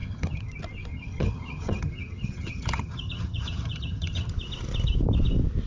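A few sharp knocks and low handling rumbles as a motorcycle boot and the camera are moved about, the loudest near the end. Behind them, a bird sings a fast series of short repeated chirps, about five a second, stepping up in pitch about halfway through.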